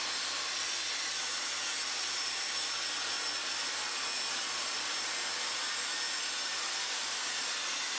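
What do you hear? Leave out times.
Boiler membrane wall panel welding machine running: a loud, steady hiss with a few faint steady tones in it.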